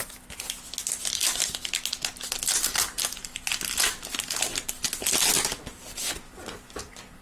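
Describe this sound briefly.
Plastic wrapper of a baseball card pack being torn open and crinkled by hand.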